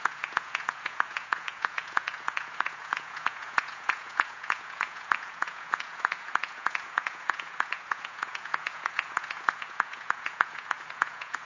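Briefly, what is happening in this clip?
Audience applauding.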